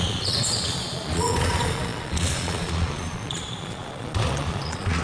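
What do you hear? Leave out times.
Basketball being dribbled on a hardwood court, bouncing repeatedly, with many short high squeaks from sneakers as players run and cut.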